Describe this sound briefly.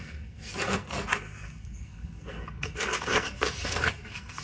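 Irregular rustling, crinkling and scraping handling noises in short bursts, as objects are moved and handled, with a few small knocks.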